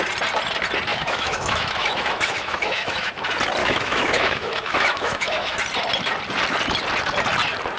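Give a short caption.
Experimental harsh-noise / musique concrète recording: a dense, churning mass of noise crowded with small clicks and crackles, holding a steady level without pauses.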